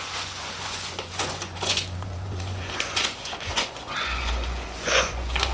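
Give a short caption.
Wrapping paper being torn and crumpled off a gift box by a small child's hands: a run of short, irregular rips and crinkles.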